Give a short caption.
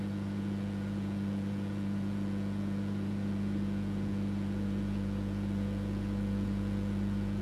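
Microwave oven being set and started.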